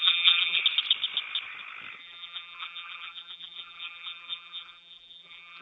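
A chorus of frogs calling: an unbroken layered trilling with a fast run of sharp clicking calls on top. It is loudest for the first couple of seconds, then thins out and grows quieter.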